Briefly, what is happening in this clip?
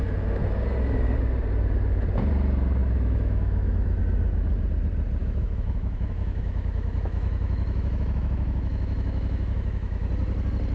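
Adventure motorcycle engine running as the bike is ridden along a gravel track.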